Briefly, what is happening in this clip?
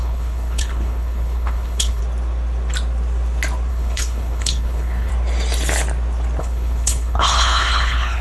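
Close-up eating sounds: slurps of spicy jjamppong cup-noodle broth, with wet chewing and small mouth clicks in between.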